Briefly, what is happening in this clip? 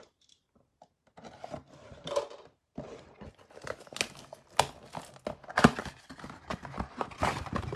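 A shrink-wrapped trading-card box and its foil card packs being torn open and handled: irregular crinkling, tearing and rustling of plastic wrap, cardboard and foil.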